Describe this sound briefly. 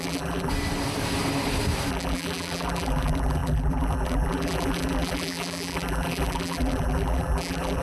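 Jet aircraft engines running on a carrier flight deck: a loud, steady rush with a steady hum and a faint high whine.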